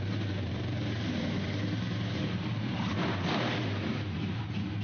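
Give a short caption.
1970 Plymouth Superbird's 440 V8 idling steadily.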